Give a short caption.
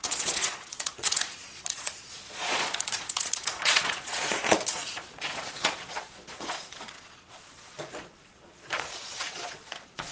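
Plastic release paper being peeled back and handled on a diamond painting canvas, crinkling and crackling in irregular bursts as it comes off the tacky glue.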